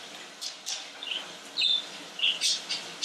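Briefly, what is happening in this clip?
Sliced Italian peppers tipped off a cutting board into a skillet of browning chicken and onion.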